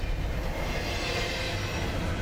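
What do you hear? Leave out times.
Double-stack intermodal well cars rolling past close by: a loud, steady rumble of steel wheels on rail, with a high-pitched wheel squeal that swells and fades.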